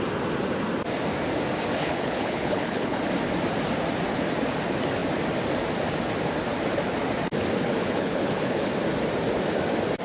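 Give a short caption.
Steady rushing of running water, a stream flowing over rocks.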